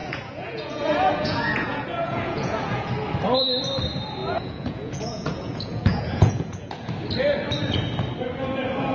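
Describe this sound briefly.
Youth basketball game in an indoor gym: the ball bouncing on the hardwood floor, with players' and spectators' voices.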